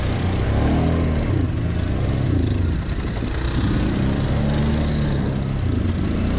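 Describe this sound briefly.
Kawasaki Brute Force 750 ATV's V-twin engine running under way.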